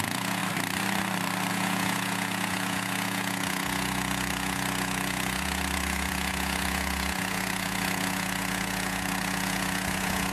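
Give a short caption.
Mini bike's small single-cylinder engine running steadily and loud, close by.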